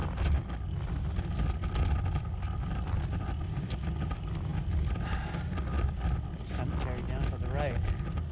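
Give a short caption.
Wind buffeting the microphone on a fast road-bike descent, a steady low rushing noise with the tyres rumbling on rough, cracked asphalt.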